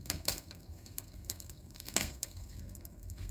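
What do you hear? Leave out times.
Pile of dry brush and branches burning, crackling with many sharp, irregular pops.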